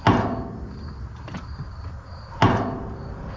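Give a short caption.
Sharp metallic knocks, each with a short ring.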